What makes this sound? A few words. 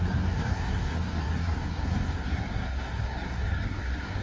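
diesel engine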